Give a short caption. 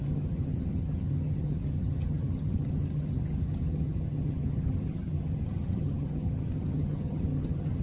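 Airliner cabin noise during a landing: a steady low rumble on final approach.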